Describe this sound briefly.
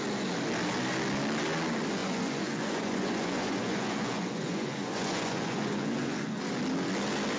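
Several pit bike engines revving loudly together, their pitch climbing and dropping again and again as the riders accelerate and back off around the corners.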